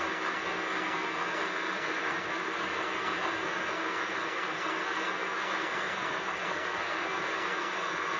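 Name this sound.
boring machine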